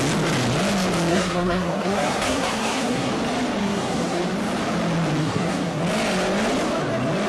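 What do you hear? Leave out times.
Lancia Delta Integrale rally car's turbocharged four-cylinder engine revving up and down over and over.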